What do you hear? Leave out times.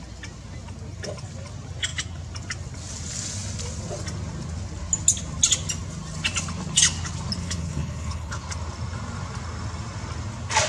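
A steady low rumble like a motor running, slowly growing louder.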